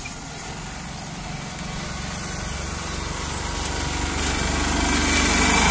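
Honda Activa scooter's small single-cylinder engine idling with a steady low putter, and a hissing noise growing louder toward the end.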